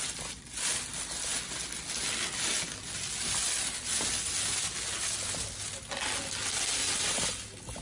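A thin plastic delivery bag rustling and crinkling as hands rummage inside it, in uneven spells with a few sharper crackles, the loudest about a second in.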